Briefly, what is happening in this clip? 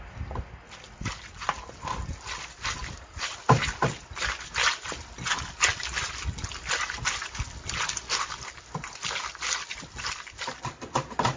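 Hands squishing and kneading seasoned, wet siraegi greens in a ceramic bowl: an irregular run of squelches and small clicks.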